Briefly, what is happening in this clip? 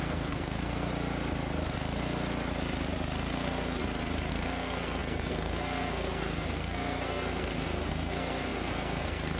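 Ariens ST1128 snowblower's 11 hp single-cylinder Tecumseh Snow King engine running steadily.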